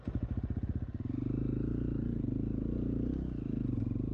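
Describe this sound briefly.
KTM EXC 350 single-cylinder four-stroke engine.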